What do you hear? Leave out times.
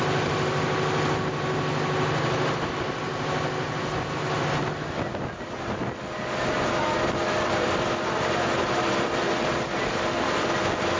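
A boat's engine running under way, with wind buffeting the microphone and water rushing past.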